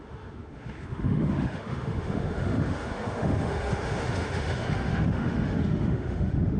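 Radio-controlled scale model Jet Provost T5 flying a pass, its jet engine growing louder from about a second in and staying loud. Around the middle, as it passes closest, a swishing sweep runs through the tone.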